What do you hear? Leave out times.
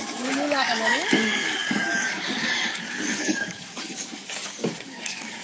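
Voices of a group of people talking.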